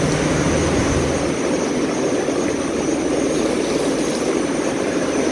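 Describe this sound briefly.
Steady, even mechanical noise with no distinct events.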